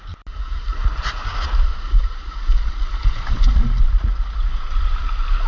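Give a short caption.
Water rushing and sloshing with wind on the microphone during a ride down a water slide.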